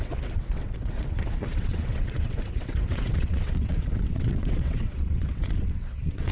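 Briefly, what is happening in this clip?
Mountain bike riding fast down rough singletrack: tyre noise, knocks and rattles of the bike over rocks and turf, under heavy wind rumble on the microphone.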